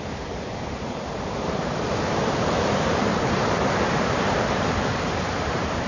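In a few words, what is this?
ocean waves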